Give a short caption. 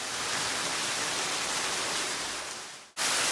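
Rushing water, an even hiss across the whole range.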